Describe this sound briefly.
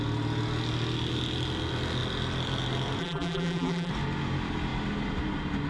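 Pro Truck race truck's engine at racing speed, heard from inside the cab. The engine note rises and falls over and over as the truck accelerates and backs off around the track.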